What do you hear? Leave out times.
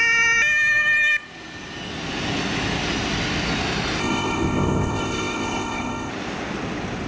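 Fire brigade vehicles on an emergency run: engine and road noise, with an engine note rising and falling as a vehicle moves off.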